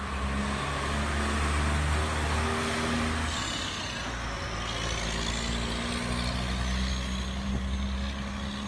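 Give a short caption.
Heavy diesel trucks passing at low speed, engines running loud and pulling away.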